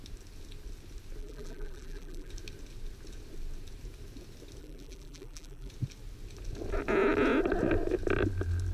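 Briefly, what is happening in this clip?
Underwater ambience picked up by a camera in a waterproof housing: a low, muffled water rumble with faint clicks and crackles.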